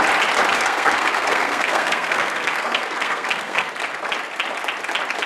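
Theatre audience applauding, loudest at the start and thinning out toward the end so that separate claps can be picked out.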